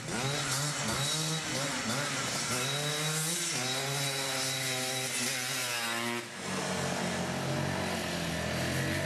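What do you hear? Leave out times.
ATV engines revving up and down over and over, the pitch rising and falling with each throttle blip.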